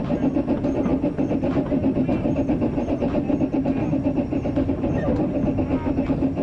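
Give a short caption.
Narrow-gauge steam locomotive, a small 0-4-2 saddle tank, running steadily along the line as heard from its footplate: a continuous mix of fast working noise and wheels on the rails, even in level throughout.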